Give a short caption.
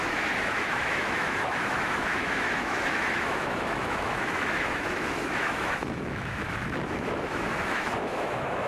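Freefall wind rushing over and buffeting an action camera's microphone during a tandem skydive.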